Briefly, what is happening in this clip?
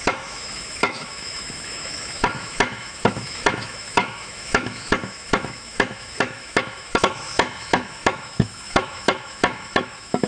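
Cleaver chopping squid on a chopping board.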